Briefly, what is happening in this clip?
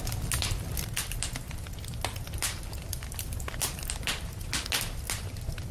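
Wood fire crackling in a fireplace.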